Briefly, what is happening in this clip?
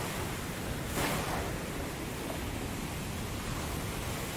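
Thunderstorm ambience.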